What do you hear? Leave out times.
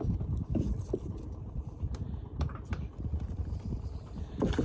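Small fishing boat under way on the creek.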